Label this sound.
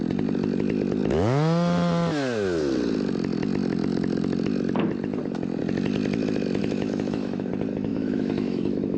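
chainsaw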